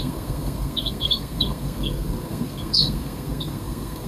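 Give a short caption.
Silver Laced Wyandotte chicks peeping faintly, many short high cheeps scattered throughout.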